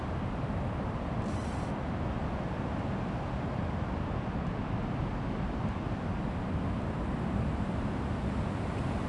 Fläsch, Schweiz - Wind Baum Föhre
Ein kalte Wind blähst durch eine Baumgruppe.
November 1998